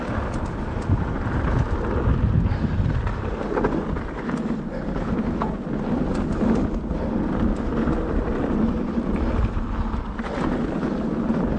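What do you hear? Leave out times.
Mountain bike riding along gravel forest singletrack: wind buffeting the action camera's microphone over the tyres rolling and crunching on loose gravel, with frequent clicks and rattles from the bike over bumps.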